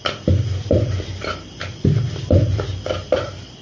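Wooden rolling pin rolling dough out on a wooden board: a low rumble with each stroke, broken by sharp knocks of the pin on the board about twice a second.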